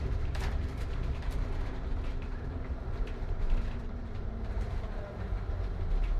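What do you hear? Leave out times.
Double-decker bus engine and drivetrain heard from inside.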